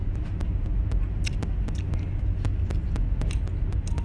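Steady low rumble under a run of light, irregular clicks as wooden chopsticks tap and scrape in a divided plastic takeout lunch box.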